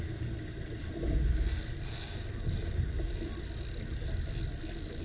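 Steady low rumble of a boat at sea, from wind and water, with a few short hisses about one and a half seconds in and again later.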